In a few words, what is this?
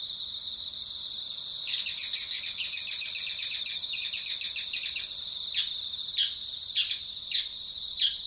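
bird and insects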